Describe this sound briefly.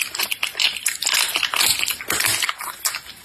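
Leopard cub eating raw meat from a dish.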